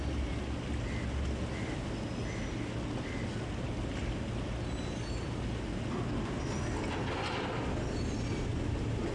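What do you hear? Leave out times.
Passenger ferry Marine Hawk 3's engines running steadily alongside the pier, a low continuous hum and rumble.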